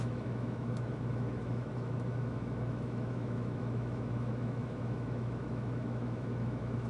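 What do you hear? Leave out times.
Steady running noise inside a motor car of a 300 series Shinkansen travelling at an even speed: a low rumble with a faint steady high tone above it.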